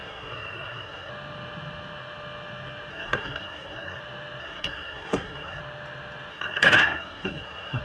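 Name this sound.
handling noise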